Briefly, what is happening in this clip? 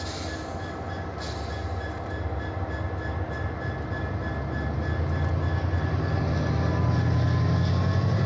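Class 68 diesel-electric locomotive approaching with a freight train, its engine running steadily and growing louder, ending in a deep throb as it draws close.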